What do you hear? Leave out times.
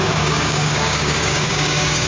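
Ride-on lawn tractor engine running steadily as the tractor drives across grass.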